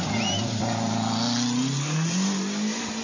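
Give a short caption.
Rally car engines revving hard and dropping away again and again as they brake, shift and accelerate through a wet hairpin, with the pitch climbing and falling several times. A steady hiss of rain and spray from the wet road runs underneath.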